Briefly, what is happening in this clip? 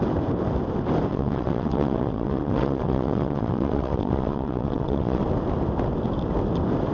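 Steady wind buffeting on the microphone of a camera riding on a moving bicycle, mixed with tyre and road rumble as the bike rolls along.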